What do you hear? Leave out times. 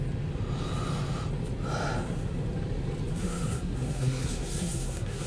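Steady low rumble of an empty CSX coal train's hopper cars rolling past, heard from inside a car.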